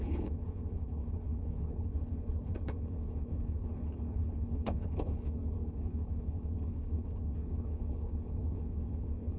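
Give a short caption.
Old electric sewing machine stitching in two runs of fast, even ticking.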